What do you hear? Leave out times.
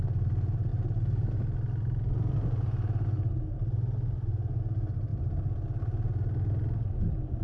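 Motorcycle engine running steadily at a constant cruising speed, with wind and road noise.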